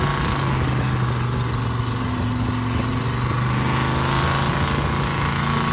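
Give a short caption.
Mega truck's engine held at high revs while the truck sits bogged in deep mud on its giant tractor tyres.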